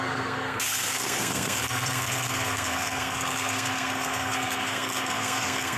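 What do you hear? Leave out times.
Hot oil in a wok sizzling.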